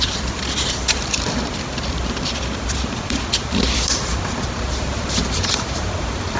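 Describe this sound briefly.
A square of origami paper being folded and creased by hand: scattered sharp little clicks and crinkles as the folds are pressed.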